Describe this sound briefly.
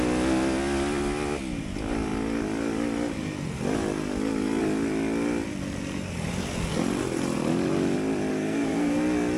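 250cc four-stroke single-cylinder motocross bike ridden hard on track: the engine revs up and falls off again and again.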